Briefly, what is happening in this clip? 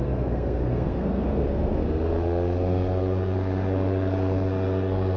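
Paramotor engine and propeller running loudly at the pilot's back in flight, its pitch slowly rising and falling as the throttle is worked.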